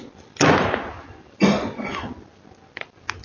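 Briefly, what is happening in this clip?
Crinkly plastic candy wrappers being handled and squeezed.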